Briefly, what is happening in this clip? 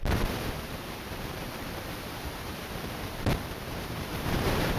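Wind buffeting the camera's microphone.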